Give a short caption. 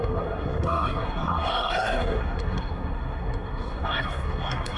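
Footballers shouting and calling to one another across an outdoor pitch over a steady low rumble.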